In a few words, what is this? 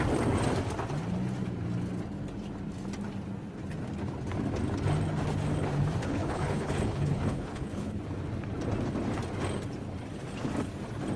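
car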